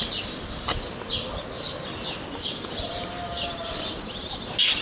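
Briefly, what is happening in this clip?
Outdoor bird chirping: many short, high chirps scattered throughout.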